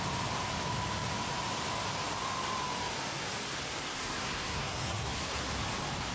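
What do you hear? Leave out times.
Steady rushing roar of the tall Curug Semawur waterfall.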